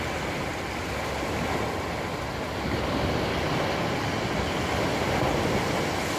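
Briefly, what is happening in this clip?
Small surf breaking and washing up a flat sandy beach.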